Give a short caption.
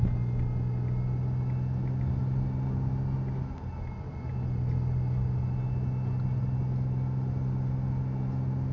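Car engine and road noise heard from inside the cabin.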